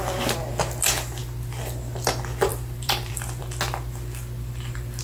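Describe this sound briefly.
Doberman puppies nursing: faint wet suckling clicks and smacks at irregular intervals.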